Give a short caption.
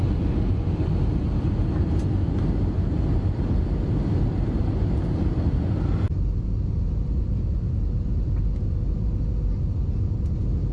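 Airbus A320 cabin noise at a window seat on final approach and landing: a steady low rumble of engines and airflow with a faint steady hum.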